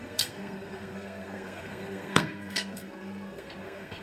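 Transformer soldering gun humming faintly while its trigger is held to solder a wire onto a circuit board's plus pad; the hum stops a little before the end. A few light clicks and taps from the tool and board, the loudest about halfway through.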